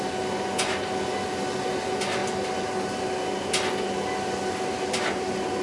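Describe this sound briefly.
HP Designjet 5000ps large-format inkjet printer printing.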